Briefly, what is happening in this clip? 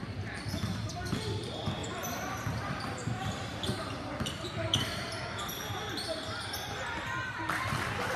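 Indoor basketball game: a basketball bouncing on the court amid indistinct shouts and chatter from players and spectators, echoing in a large gym.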